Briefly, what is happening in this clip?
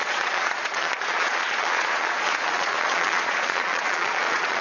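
Loud, steady applause from a crowd, many hands clapping together.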